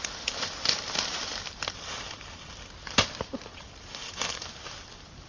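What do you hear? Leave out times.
Dry fallen bamboo leaves and papery shoot sheaths rustling and crackling as they are trampled and handled, broken by a few sharp cracks.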